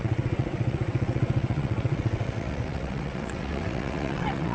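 Motorbike engine running with a steady rapid chug that fades out about halfway through, leaving a low rumble of road traffic.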